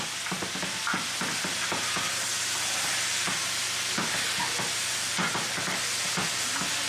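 Sliced peppers, onions, mushrooms and apple sizzling in a skillet, cooking down soft, while metal tongs toss them with many quick clicks and scrapes against the pan.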